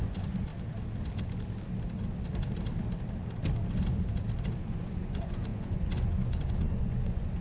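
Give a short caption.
Wind buffeting the microphone of a camera on a moving bicycle, a steady low rumble, with a few brief knocks and rattles.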